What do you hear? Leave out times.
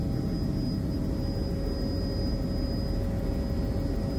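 Helicopter in level flight heard from inside its cabin: a steady, loud drone of engine and rotor with a constant high whine above it.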